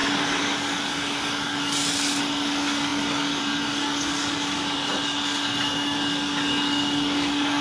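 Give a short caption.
Glass window-cleaning robot's suction fan running with a steady, even hum that holds it to the pane as it travels across the glass. Now and then there is a brief louder hiss.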